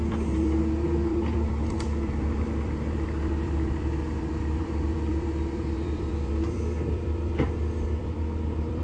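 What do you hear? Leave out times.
Diesel engines of a Cat 308 mini excavator and a Cat 299 compact track loader running together, a steady engine hum with held tones.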